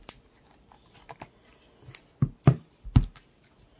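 A tablet and its cardboard packaging being handled on a table: a few short knocks and taps, the loudest three close together in the second half.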